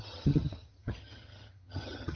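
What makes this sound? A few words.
breathing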